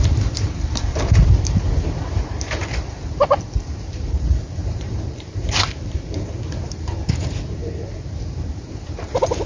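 Southern red-billed hornbill pecking in a feeder container, making scattered sharp taps, with short runs of hornbill clucks about three and a half seconds in and again near the end.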